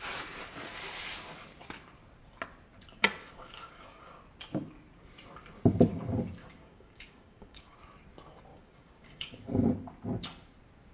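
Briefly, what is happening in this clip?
Close-miked eating sounds: chewing and wet mouth clicks over a faint steady hiss.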